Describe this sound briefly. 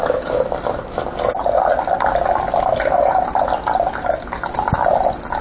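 Water poured in a thin stream onto wet coarse-ground coffee in a Toddy cold brew container, splashing and trickling steadily.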